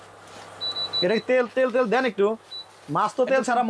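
A man talking, over a faint steady low hum, with a short high-pitched beep about a second in.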